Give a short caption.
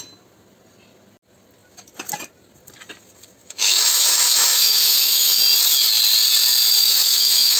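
Angle grinder grinding metal.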